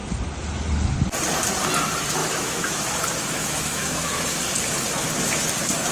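Heavy rain falling on floodwater, a steady hiss. For about the first second it is a duller recording with a low rumble, then it switches abruptly to a brighter, closer sound of rain on the water.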